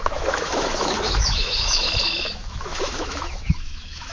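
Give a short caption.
Running stream water with wind and handling rumble on a body-worn camera's microphone, broken by a few light knocks.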